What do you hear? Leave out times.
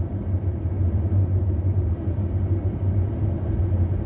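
Steady interior noise of a Bombardier Challenger 350 business jet on approach to land: its two Honeywell HTF7350 turbofans and rushing airflow, with a strong low hum underneath.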